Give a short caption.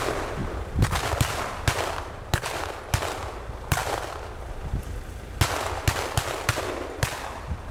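Rifles firing blank rounds in a reenacted battle.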